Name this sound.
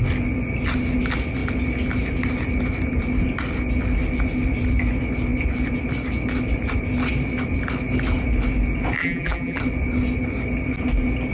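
cat brushing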